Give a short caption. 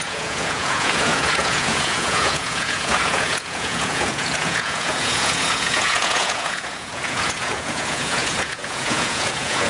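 Large Lego ball machine running: a dense, continuous clatter of many small plastic Lego balls rolling, dropping and knocking against plastic chutes, cups and lifts, like a shower of tiny clicks.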